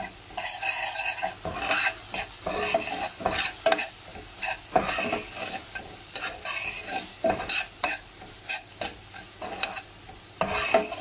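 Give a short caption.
A spoon stirring and scraping chopped onions and spices around a stainless steel pan in irregular strokes, with the frying mixture sizzling.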